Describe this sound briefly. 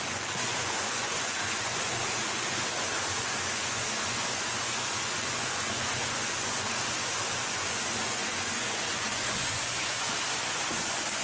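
Steady rushing hiss of tunnel ambience on an underground railway platform.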